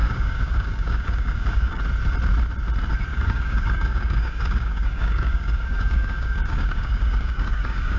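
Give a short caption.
Motorcycle cruising at a steady speed: heavy wind rumble on the microphone over the engine's steady running, with a steady high hum.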